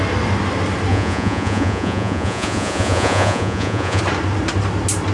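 Vacuum cleaner running steadily, a constant low hum under an even rushing noise.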